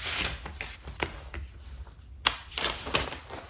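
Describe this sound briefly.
Paper envelopes handled by hand and slid across a wooden tabletop: quiet rustling of paper with light taps and clicks.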